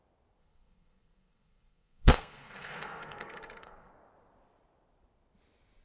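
A single shot from an AR-style rifle chambered in 300 Blackout, firing a supersonic 100-grain load, about two seconds in. The sharp report is followed by an echo that rolls away over about two seconds.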